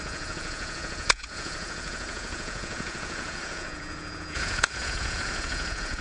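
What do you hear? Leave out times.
Bell Ranger helicopter's turbine and rotor running steadily through an open door.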